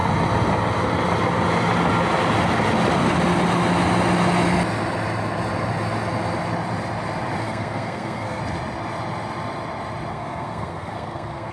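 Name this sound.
snow blower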